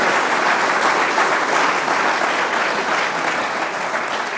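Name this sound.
audience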